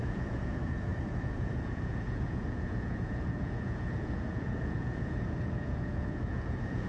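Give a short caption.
Ship engines and machinery running in a steady low rumble, heard from the ferry's open deck with a harbour tug's diesels working hard alongside. A constant high-pitched whine runs over the rumble.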